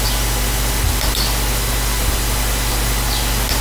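Computer mouse clicking against faint room hum: two quick pairs of clicks, one about a second in and one near the end.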